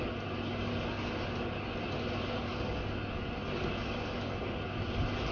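Winch motor running steadily, hauling a load up the tower: an even mechanical drone with a low hum, and a faint steady tone that fades about halfway through.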